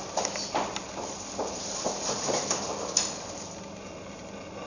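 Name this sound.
knocks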